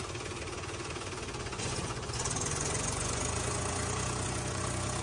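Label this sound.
tractor engine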